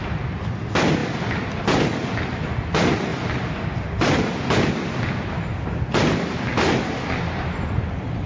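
Firecrackers exploding one after another: about eight loud bangs at uneven gaps of roughly a second, each with a short echoing tail, over a steady low rumble.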